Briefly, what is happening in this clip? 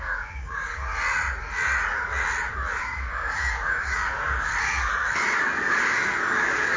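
Many crows cawing at once in a dense, continuous chorus of harsh calls: the alarm crows raise around an injured crow fallen to the ground.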